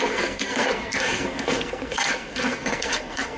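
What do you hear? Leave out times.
Chopsticks clicking and tapping against eggshells and a stainless steel tray as steamed eggs are turned while they roast over the burner: irregular light clicks.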